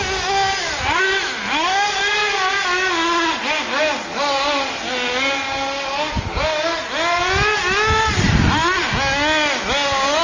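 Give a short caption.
Several HPI MT2 nitro RC cars running laps, their small glow-fuel engines high-pitched and revving up and down constantly as they accelerate, lift off and pass by.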